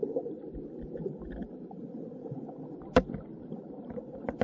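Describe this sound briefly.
Underwater scraping and tapping of a metal-tipped crevice tool against rock: scattered sharp clicks and scrapes.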